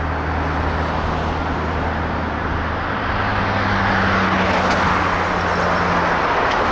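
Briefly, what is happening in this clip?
Motor vehicles passing one after another in slow swells, over a steady low engine hum that shifts pitch a few times.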